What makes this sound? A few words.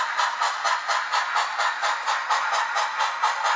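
model locomotive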